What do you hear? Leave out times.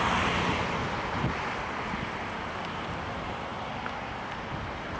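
Road vehicles passing one after another.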